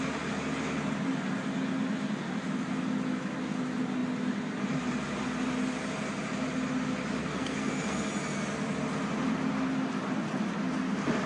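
1998 Metrotec 16.210 bus with a Custom Coaches 510 body running on the road, heard from inside the passenger cabin: a steady, even engine and road noise with no big changes.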